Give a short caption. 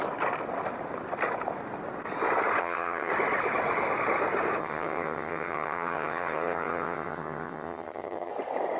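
Radio Shack RC car's battery-powered motor whirring and its tyres crunching over gravel, swelling and fading as it speeds up and slows.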